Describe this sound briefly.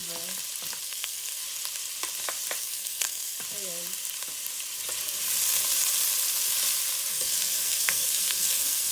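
Chopped onion and browned garlic sizzling in oil in a stainless steel pot, with scattered light clicks.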